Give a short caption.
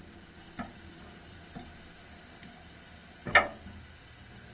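A truck engine running steadily at idle, under many sharp metallic clanks and knocks at irregular intervals.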